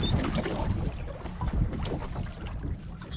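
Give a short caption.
Wind buffeting the microphone and water against the hull of a small fiberglass boat drifting at sea.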